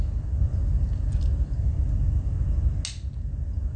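A low steady rumble with a single sharp metallic click about three seconds in: a back-layer tool of a Victorinox Cyber Tool 41 Swiss Army knife snapping shut against its backspring.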